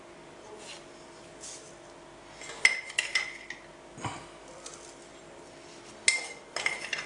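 Metal spoon clinking and scraping against a china cup while salt is spooned out, in short sharp clinks that ring briefly, a cluster a little before halfway and another near the end.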